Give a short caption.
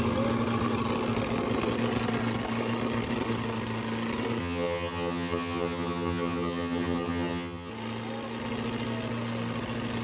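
Diesel tractor engines held at full throttle under heavy load in a tug-of-war pull.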